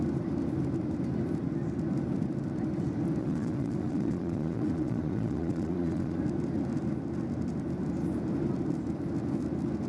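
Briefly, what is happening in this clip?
Cabin noise inside a Boeing 737-800 in flight: a steady, deep rumble of its CFM56-7B turbofan engines and the airflow over the fuselage.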